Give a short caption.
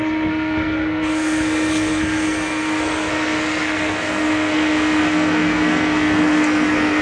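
Electric passenger train passing at speed.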